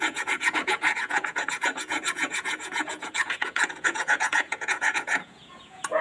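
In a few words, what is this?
file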